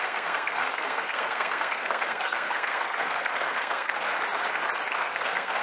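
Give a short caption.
Audience applauding: many hands clapping in a dense, steady burst of applause.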